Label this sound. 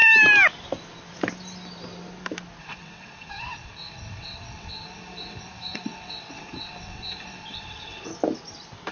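kitten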